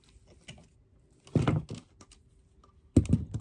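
Plastic and metal clicks and clatter of a camera tripod being handled: scattered clicks as the phone holder comes off the tripod head, a louder knock about a second in, then a quick run of rattling clicks near the end as the tripod is moved into place.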